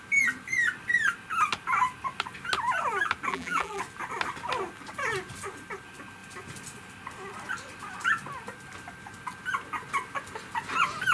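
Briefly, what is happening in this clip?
Three-week-old poodle puppies whimpering and squeaking: many short, high calls, often overlapping, coming in spells with a few quieter gaps.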